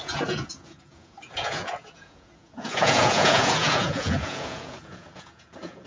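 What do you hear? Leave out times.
Scrap metal clanking and scraping as tubular metal frames are pulled out of a van's load bay and dropped onto a pile, in several loud bursts.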